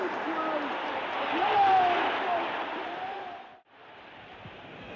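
Stadium crowd cheering and shouting as a try is scored, loudest about one and a half seconds in, then fading and cut off abruptly about three and a half seconds in; quieter crowd noise follows.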